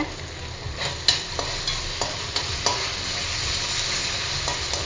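Sliced onions sizzling in hot oil in a stainless steel kadai while tomato sauce is stirred in with a metal slotted spoon. A steady frying hiss runs under irregular scrapes and clicks of the spoon against the pan.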